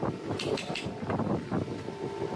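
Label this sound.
wood lathe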